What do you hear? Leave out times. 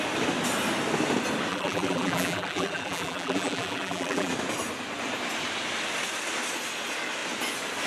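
Double-stack container freight cars rolling past close by: a steady, loud rumble and rattle of steel wheels on the rail, with rapid clicking as the wheels cross rail joints.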